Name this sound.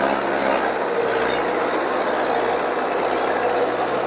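tractor engine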